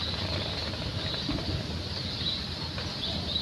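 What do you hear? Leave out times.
Outdoor ambience: a low rumble of wind on the microphone under a steady high-pitched drone, with a few faint clicks.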